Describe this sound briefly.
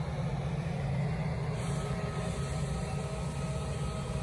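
Metra commuter train standing at the platform, its diesel locomotive running with a steady, unchanging engine hum.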